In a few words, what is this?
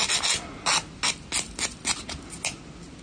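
nail file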